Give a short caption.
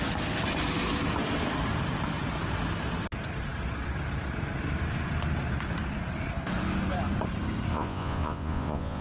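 Hammer tapping paving blocks into place.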